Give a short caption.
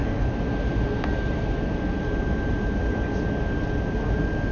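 Steady aircraft cabin noise on approach: a deep rumble of engines and airflow with a thin high whine held throughout.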